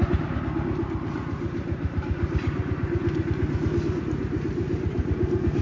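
An engine running steadily with a fast, even chugging beat.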